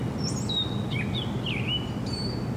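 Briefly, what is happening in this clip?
Several songbirds chirping and whistling in short, overlapping calls, over a steady low background rumble.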